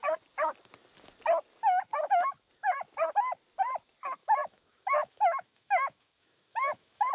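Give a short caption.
A pack of beagles baying as they run a rabbit's scent trail: short barks from several hounds in quick succession, overlapping at different pitches.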